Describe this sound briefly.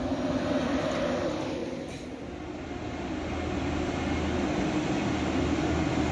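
An Intercity 225 set's Mark 4 coaches roll past, their wheels clattering over the rail joints.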